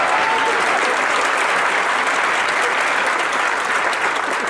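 Studio audience applauding, a dense clapping that slowly dies away toward the end.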